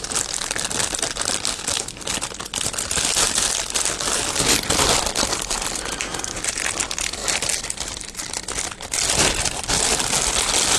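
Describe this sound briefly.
Clear plastic packaging bags crinkling and rustling as they are handled, a continuous crackle made of many small clicks.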